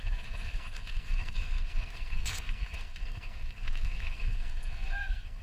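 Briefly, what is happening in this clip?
Mountain bike running fast down a rocky, loose mountain path: wind rumble on the handlebar camera's microphone and the constant rattle of tyres, frame and chain over stones, with a few harder knocks from rocks. A pitched squeal comes and goes over it.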